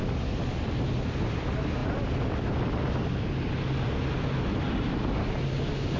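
A boat running at speed on open sea: a steady drone from its Suzuki outboard motors under the rush of the wake and wind buffeting the microphone.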